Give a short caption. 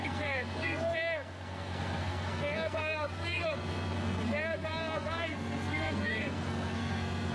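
A steady low hum of an idling motor runs throughout, under short, high-pitched calls and laughter from several voices.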